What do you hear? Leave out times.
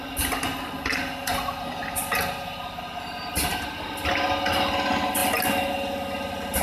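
Small automatic toothpaste tube filling and sealing machine running: repeated clicks and clacks in quick clusters as its rotary table indexes tubes.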